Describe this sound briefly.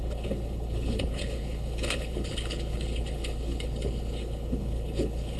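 Dacia Duster rally car's engine running low and steady, heard from inside the cabin.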